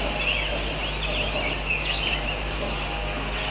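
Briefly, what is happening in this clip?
Many short, high bird chirps.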